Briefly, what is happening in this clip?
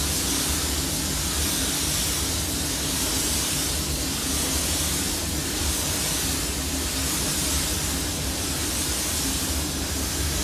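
DeVilbiss DV1 compressed-air spray gun hissing as it sprays clearcoat.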